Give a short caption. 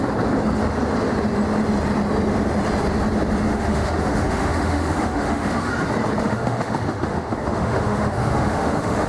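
A BNSF intermodal freight train rolls past close by at speed.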